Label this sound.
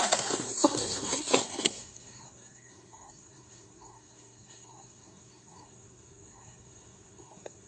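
footsteps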